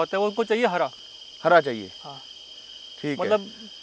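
A man talking in short phrases over a steady, high-pitched chirring of insects.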